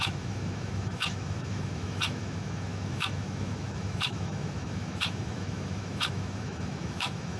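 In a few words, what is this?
clock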